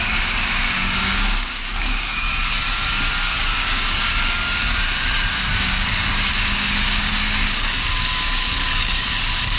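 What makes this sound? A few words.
car engine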